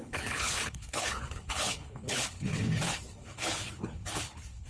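Steel trowel scraping and tapping against mortar and clay bricks: a string of short scrapes, roughly two a second.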